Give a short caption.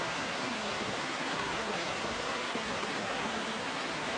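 Creek water rushing over rocks and small cascades, a steady even rush.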